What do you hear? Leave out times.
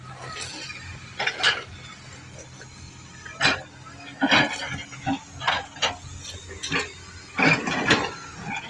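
Footsteps crunching over loose quarry rock rubble, with stones clattering and clinking underfoot in uneven bursts.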